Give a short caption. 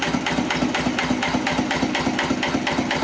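National DSSH single-cylinder oil (diesel) stationary engine, c.1943, running steadily with a rapid, even knocking beat.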